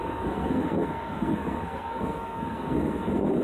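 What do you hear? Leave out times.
Freight locomotive air horn, distant, sounding the long-long-short-long grade-crossing signal; each blast is a chord of several steady tones. After the last long blast, unsteady low rumbling noise carries on.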